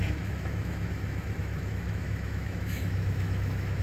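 Truck engine idling steadily, a low even running sound with no change in speed.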